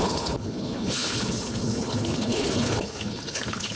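Hot oil sizzling as food fries in a steel kadai. The sizzle jumps louder about a second in, as food goes into the oil, and eases near the end while it is stirred with a ladle.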